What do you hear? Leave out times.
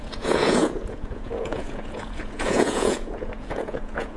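Close-miked eating sounds: biting into and chewing saucy meat.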